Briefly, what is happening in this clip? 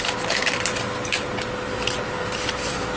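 Plastic felt-tip sketch pens clicking against one another and their clear plastic sleeve crinkling as hands sort through the pack: scattered light clicks and brief rustles, with a faint steady hum underneath.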